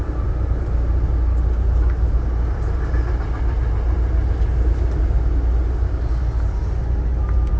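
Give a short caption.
Hankyu 9000-series electric commuter train with Toshiba IGBT VVVF drive running along the line, a steady low rumble of wheels and running gear heard from inside the car.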